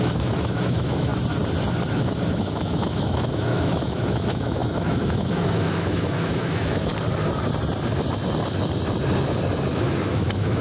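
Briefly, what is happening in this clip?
Motorboat running at speed, its engine droning steadily under wind buffeting the microphone and the rush of spray off the hull.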